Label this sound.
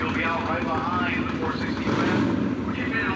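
drag motorcycle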